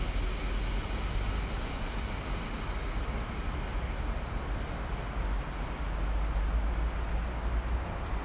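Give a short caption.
SBB regional passenger train rolling along curved track, its steel wheels squealing against the rails on the curve over a steady low rumble.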